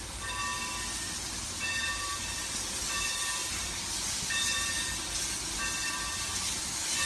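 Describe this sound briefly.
Santa Fe 3751 steam locomotive's bell ringing in steady, evenly spaced strokes, over the low rumble of the engine moving slowly along the platform.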